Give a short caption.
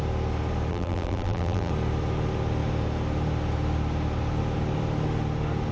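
Cessna 172's piston engine and propeller droning steadily in flight, heard inside the cabin.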